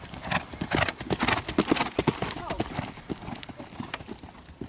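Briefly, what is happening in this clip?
A ridden horse cantering on grass.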